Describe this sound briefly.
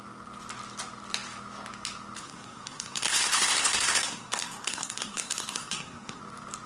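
Thin plastic seasoning packet of dried vegetables crinkling as it is handled and torn open, with scattered clicks and crackles.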